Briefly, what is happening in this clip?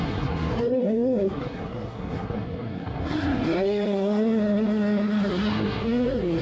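An 85cc two-stroke motocross bike engine is revved hard, its pitch climbing and dropping repeatedly with the throttle and gear changes. There is wind rush on the helmet camera.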